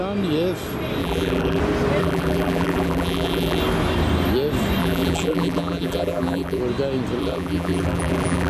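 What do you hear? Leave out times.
City street ambience: steady road traffic noise, with passers-by talking in snatches over it.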